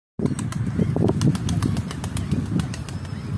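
Pigeon wings flapping, a quick run of sharp wing claps over a low rumble, starting after a brief silent gap.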